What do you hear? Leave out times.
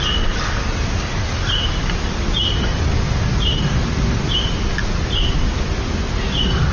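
Outdoor ambience.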